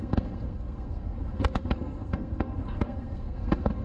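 Aerial firework shells bursting one after another: a string of sharp, irregularly spaced bangs over a continuous low rumble from the barrage.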